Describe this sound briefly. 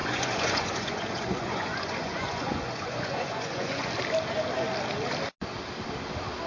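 Floodwater washing and sloshing through a street as people wade in it, a steady rushing noise with faint distant voices.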